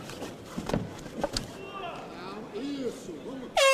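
A few sharp thuds of strikes and bodies on the canvas with shouting voices, then, just before the end, the end-of-round horn sounds with a loud, steady, buzzing tone as the round clock reaches zero.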